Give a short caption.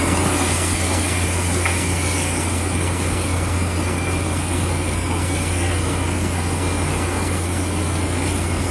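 Truck-mounted borewell drilling rig running steadily: a heavy engine drone under a loud hiss of compressed air.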